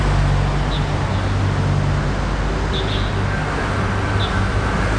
Qingyun Rd., Tucheng Dist., New Taipei City - Next market
Next market, Birds singing, Chicken sounds, Traffic Sound
Zoom H4n +Rode NT4
New Taipei City, Taiwan, 16 February 2012, 16:10